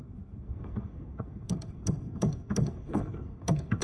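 Hammer tapping on a metal pin in a sailboat's mainsheet traveller car to drive it out: sharp metallic knocks about three a second, starting a little before halfway.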